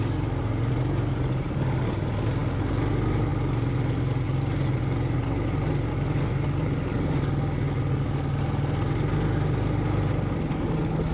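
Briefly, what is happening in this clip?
Trailmaster Hurricane 200X mini bike's single-cylinder four-stroke engine running steadily at an even pitch.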